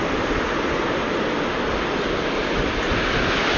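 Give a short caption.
Ocean surf washing onto a beach, a steady rush of waves with wind buffeting the microphone.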